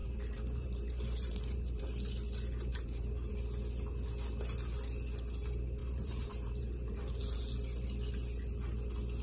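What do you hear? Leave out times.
Dry crumb topping being crushed and sprinkled over a baking dish of cheesy pasta: crackly crunching and crinkling over a steady low hum.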